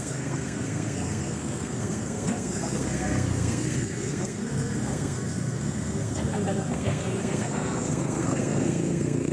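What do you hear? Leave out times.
Two men in conversation, talking back and forth over a steady background noise.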